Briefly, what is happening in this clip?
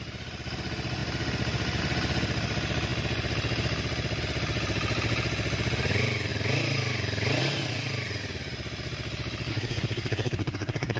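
SM Sport FE3's 400 cc two-cylinder DOHC engine running through its twin left and right exhausts, sounding fairly fierce.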